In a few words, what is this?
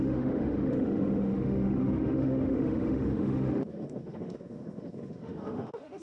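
cable car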